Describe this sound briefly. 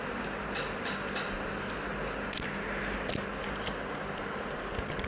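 Typing on a computer keyboard: a quick run of key clicks.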